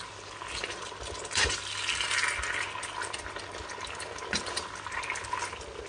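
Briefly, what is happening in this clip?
Pork and milk sauce sizzling gently in a frying pan while a wooden spatula stirs it. The spatula knocks lightly against the pan now and then.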